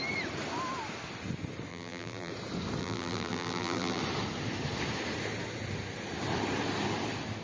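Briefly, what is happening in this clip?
Ocean surf washing onto a beach.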